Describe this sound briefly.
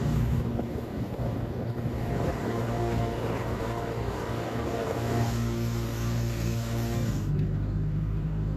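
Vintage outboard motor running steadily, heard from aboard the small boat it drives.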